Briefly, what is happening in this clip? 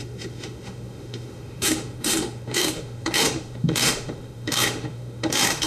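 Socket-wrench ratchet tightening a muffler mounting nut: faint quick clicks.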